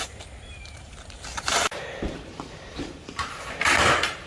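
Cardboard shipping boxes being handled: a few brief rustling and scraping noises, the loudest about four seconds in.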